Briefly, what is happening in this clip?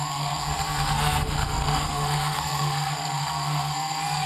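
Electric motors and propellers of a KK-board tricopter running steadily in flight, heard close-up from a camera mounted on the craft. The hum holds a near-constant pitch with only slight wavering.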